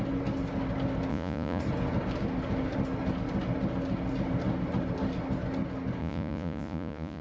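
1925 American 18-inch lathe drilling a bore with a large Morse-taper twist drill in the tailstock: the machine runs steadily with a held hum and a fast clatter, fading out near the end.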